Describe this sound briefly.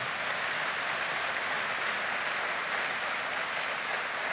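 A large audience applauding, breaking out at once and holding steady.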